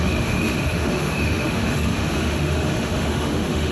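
Water rushing steadily through a urinal's newly replaced flush valve as the urinal flushes, an even hiss.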